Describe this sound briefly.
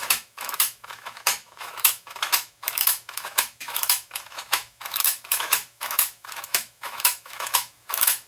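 3D-printed plastic parts of a mechanical seven-segment counter clicking as its arms and ratchet mechanism are worked by hand.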